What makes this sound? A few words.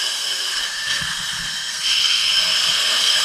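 gas hiss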